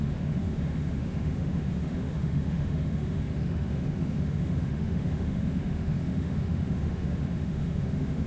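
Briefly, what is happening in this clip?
Air conditioner running: a steady low rumble that does not change.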